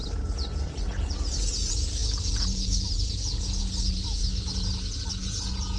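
Many birds chirping quickly and densely, with a low call repeating in short pulses about twice a second from about two and a half seconds in.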